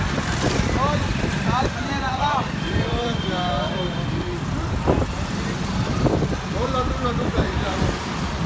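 Road traffic with a steady low rumble of passing vehicles, with people's voices talking at times.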